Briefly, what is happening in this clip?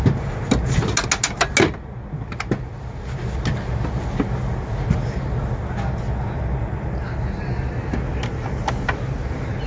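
Steady low hum of a Renfe Alvia train carriage, with plastic clicks and clacks as the seat-back tray table, footrest and bin lid are handled.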